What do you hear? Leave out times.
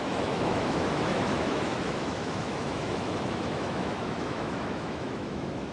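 Open-sea waves washing.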